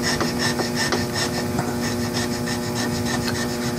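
Hand checkering tool scraping a walnut gunstock in faint, short strokes as it cuts checkering lines, with a steady low hum underneath.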